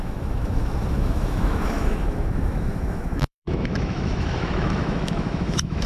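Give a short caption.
Motorcycle riding along, engine drone mixed with wind rushing over the microphone.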